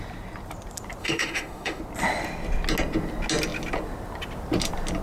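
Socket ratchet clicking and metal clinking as a hex-head bolt with washer is run into the headache rack's steel bracket: scattered, uneven clicks beginning about half a second in, with two louder ones around the middle.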